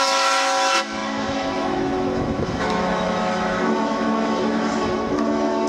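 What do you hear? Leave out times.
Many yacht horns sounding at once, several steady pitches overlapping into a sustained chord.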